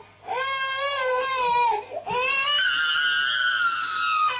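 Baby crying in frustration. Two long wailing cries come first, then a longer, higher-pitched cry from about two seconds in, followed by a few short sobs near the end.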